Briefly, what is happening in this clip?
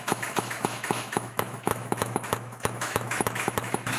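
Small hammer tapping a steel chasing punch along a copper sheet set in rosin pitch.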